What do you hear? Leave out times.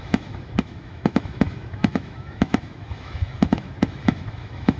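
Aerial fireworks display.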